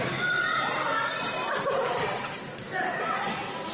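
Echoing gymnasium ambience: distant children's voices and a basketball bouncing on the wooden court.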